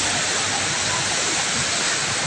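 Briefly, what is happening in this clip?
Steady rush of a large indoor waterfall, even and unbroken, with people's voices faintly beneath it.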